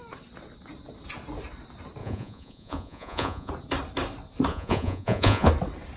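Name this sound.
kitten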